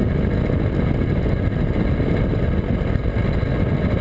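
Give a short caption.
Ultralight aircraft's two-stroke engine running steadily at cruise power with wind rush over the microphone.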